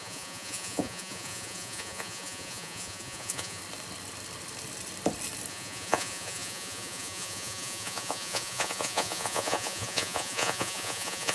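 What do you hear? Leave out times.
Eggplant and green pepper tempura frying in shallow oil in a frying pan.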